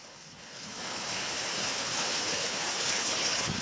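Heavy rain coming down, a steady hiss that swells in over the first second and holds.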